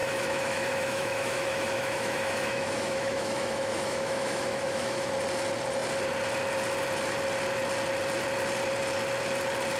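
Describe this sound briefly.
Metal lathe running under power feed while turning a step on aluminium bar stock, a steady mechanical whirr of the drive and gearing with a constant mid-pitched whine.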